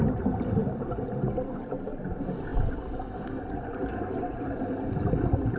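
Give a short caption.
Muffled underwater bubbling and gurgling, the sound of scuba divers' exhaled air from their regulators heard under water in a pool, as a dense, even rumble.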